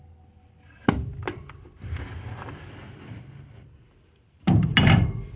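Pocket knives and a cloth towel being handled on a wooden workbench: two sharp clicks a little after half a second in, then cloth rustling, and a louder knock with more rustling near the end.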